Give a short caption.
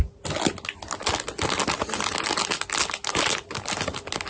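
Small clicks of makeup tubes and caps being handled.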